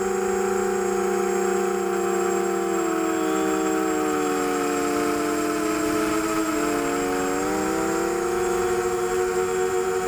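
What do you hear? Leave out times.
ZMR250 250-size quadcopter's four brushless motors and propellers whining in flight, close to the onboard camera.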